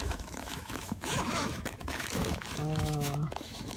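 Plastic bags crinkling and rustling as hands rummage through a packed picnic bag, with a short steady voiced sound from a person about three seconds in.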